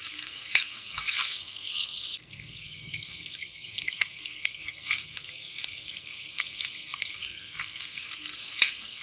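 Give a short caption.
Pieces of bain (spiny eel) fish frying in hot oil in a nonstick pan.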